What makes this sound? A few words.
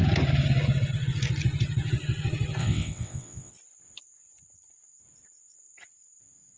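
engine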